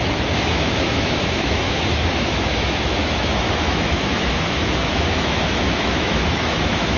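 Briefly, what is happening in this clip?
Waterfall cascading down a narrow rock gorge: a steady, loud rushing of white water.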